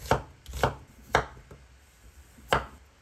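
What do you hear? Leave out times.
A chef's knife cutting potatoes and radish on a wooden cutting board.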